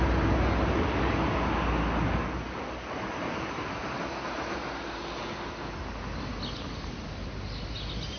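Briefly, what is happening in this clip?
Birds chirping over a low, steady rumble of city traffic.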